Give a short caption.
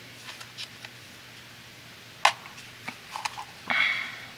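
Plastic gashapon capsule being handled and worked open.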